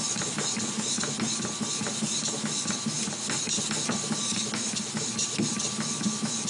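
Kanna plane blade in a roller honing guide being worked back and forth on a wet suita natural whetstone: a faint steady rasp of steel on stone with many small ticks.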